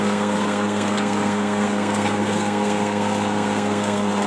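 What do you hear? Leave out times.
Grass chopper driven by a GX160-type 5.5 hp single-cylinder four-stroke petrol engine, running steadily as chopped grass comes out of the chute.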